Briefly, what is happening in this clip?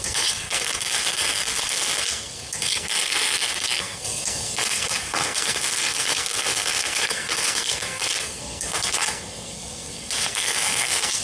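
Flux-core wire-feed welder arc crackling and hissing as a patch is welded into thin sheet steel: one longer steady run.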